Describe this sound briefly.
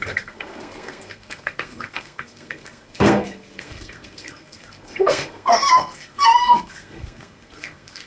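Red fox giving high, whining squeals as she guards a bar of soap.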